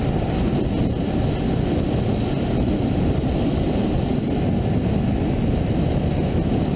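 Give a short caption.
Motorcycle in motion on the road, heard from a camera mounted above its handlebars.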